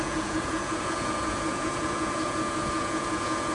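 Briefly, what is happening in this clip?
Machinery running with a steady buzzing hum.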